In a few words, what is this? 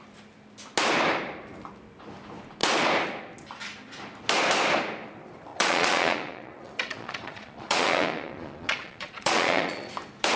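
pistol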